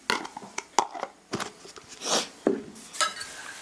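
Forks and spoons clinking and scraping against ceramic plates while eating, a string of sharp knocks with a longer scrape about two seconds in.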